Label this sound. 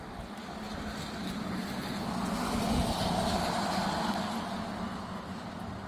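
wind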